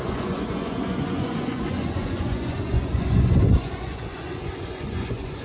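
Stationary Austerity 0-6-0 saddle-tank steam locomotive hissing steadily, with a brief louder low rumble about three and a half seconds in.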